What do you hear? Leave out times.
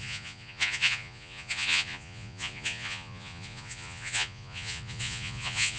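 Crinkling and crackling of small plastic snack packets as they are squeezed, shaken out and torn open, with a few sharper crackles.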